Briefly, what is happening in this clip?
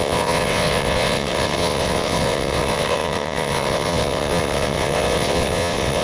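Jet engines of an Airbus A320-family airliner at low taxi thrust.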